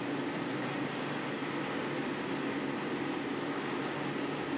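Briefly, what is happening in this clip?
Electric drain-cleaning machine running steadily as its cable turns in a clogged floor drain.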